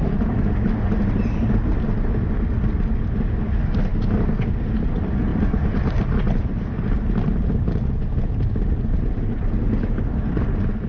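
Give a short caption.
Steady, deep road and wind noise from a moving, low-mounted camera: wheels rolling over brick paving, with wind on the microphone.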